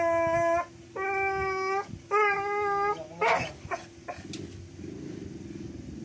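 American Bully dog howling in annoyance: three drawn-out calls held at a steady pitch, then a short, sharp bark about three seconds in.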